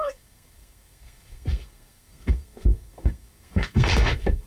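Siamese cat playing and pouncing on a carpeted floor: a short chirp right at the start, then a run of thumps from its paws and body, the loudest and densest cluster near the end as it lunges forward.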